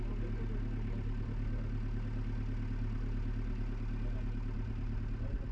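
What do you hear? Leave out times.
Boat taxi's engine running steadily at low revs.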